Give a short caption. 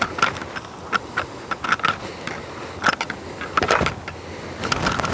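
Scattered light metallic clicks and scrapes of pliers working in the chamber of a Glock 17 pistol, clearing a stoppage caused by a piece of melted polymer drawn into the chamber.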